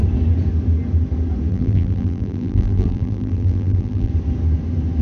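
Istanbul tram in motion, heard from inside the car: a steady low rumble.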